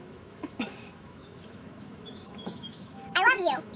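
A songbird singing a run of quick, high chirping notes about halfway through, followed near the end by a short burst of a person's voice.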